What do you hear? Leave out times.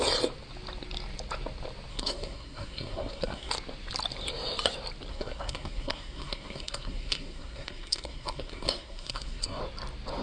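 Close-miked mouth sounds of eating braised pork with chili dip: biting, chewing and sucking, with many short, irregular clicks and smacks.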